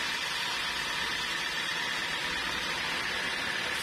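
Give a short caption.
Homemade band sawmill running steadily, its blade sawing lengthwise through a large trembesi (rain tree) log, with a steady high whine over the machine noise.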